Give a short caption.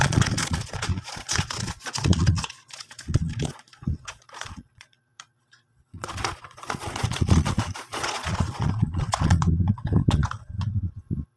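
Plastic snack bag of green pea puffs crinkling and crackling as it is handled, torn open and tipped out, in spells with short pauses.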